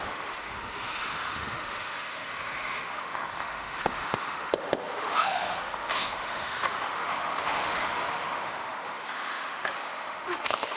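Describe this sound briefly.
Ice hockey play: skate blades scraping steadily on the ice, with sharp clacks and bangs of sticks, puck and boards scattered throughout.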